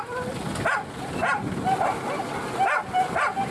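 Several boar-hunting dogs yelping and whining, with sharp yelps coming about every half second over shorter whines.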